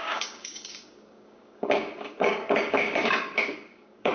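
A metal spoon stirring iced coffee in a cup, knocking against the ice cubes and the cup in a quick run of clinks, a few of them ringing briefly.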